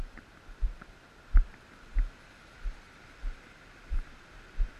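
Footsteps on a wooden treehouse floor: about nine dull thuds at a steady walking pace, some with a light click.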